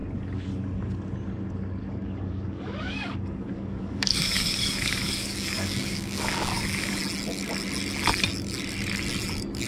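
Spinning reel being cranked while a hooked fish is played, its gears and drag giving a scratchy, ticking sound from about three and a half seconds in, over a steady low hum.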